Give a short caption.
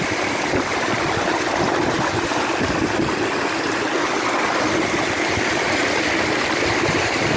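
River in full flood, its fast water rushing steadily.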